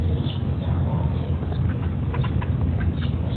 Godoy Cruz, Mendoza, Argentina - Barrio y pajaritos.
Entre arboles, pajaros y animalias se funden en el fondo con el ruido de la ciudad.
7 July, 16:15